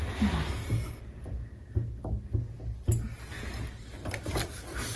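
Scattered light clicks and knocks from hands handling the brass pedal rods and lock nuts under a grand piano, over a low steady rumble.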